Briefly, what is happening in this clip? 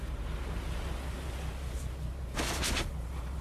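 Gentle surf and wind at the shore, with a steady low wind rumble on the microphone.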